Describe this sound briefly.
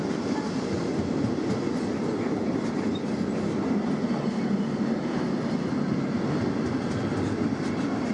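Freight train of Cargowaggon bogie vans rolling steadily past, a continuous rumble and clatter of wheels on the rails.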